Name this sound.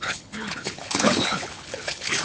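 dog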